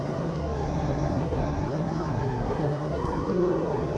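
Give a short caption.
Mercedes-Benz O405 N2Ü bus's diesel engine running.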